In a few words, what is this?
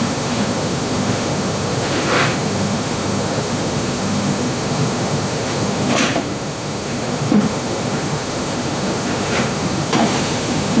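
deck oven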